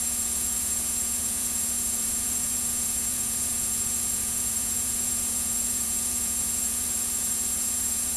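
Steady hiss with a low electrical hum and a faint high whine, unchanging and with no other sound: the blank soundtrack of a silent film transfer.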